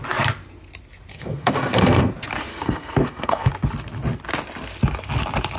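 Scissors snipping and hands tearing and crinkling the plastic shrink wrap off a cardboard trading-card box: irregular crackles and clicks, with the loudest tearing about one and a half seconds in.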